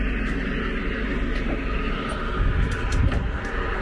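Steady low rumbling noise, swelling a little past the middle.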